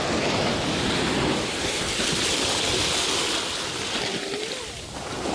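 Surf washing up a sandy beach, swelling and easing, with wind buffeting the microphone.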